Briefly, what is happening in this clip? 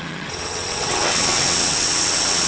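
Norwood HD38 portable band sawmill's engine idling steadily.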